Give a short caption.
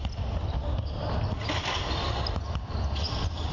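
Basketballs bouncing irregularly on a wooden hall floor, several at once, each bounce a sharp thud echoing in a large sports hall, over a steady low rumble.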